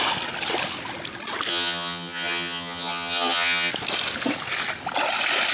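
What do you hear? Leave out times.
Water splashing and sloshing, uneven and continuous, as men wade and thrash through a shallow pond hauling a fishing net.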